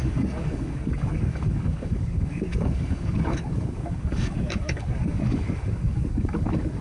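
Wind buffeting the microphone on a fishing boat: a steady low rumble with a few short knocks around the middle.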